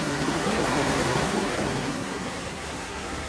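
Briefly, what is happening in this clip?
Small sea waves washing over shoreline rocks.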